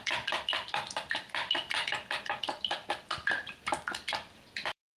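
Eggs being beaten with a utensil in a stainless steel bowl, the utensil clicking against the metal about six times a second in a quick, even rhythm. The clicking stops suddenly near the end.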